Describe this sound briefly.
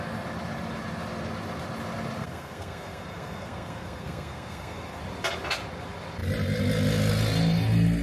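Vehicle engines running.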